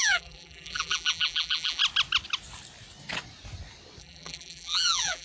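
Parakeet chicks calling. A loud, harsh call falls in pitch, then comes a quick run of about a dozen short chattering notes, about eight a second. Near the end there is another falling call.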